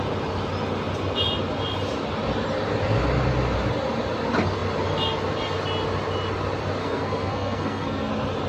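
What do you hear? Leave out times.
Heavy diesel machinery running steadily while a dump truck tips its load of nickel ore.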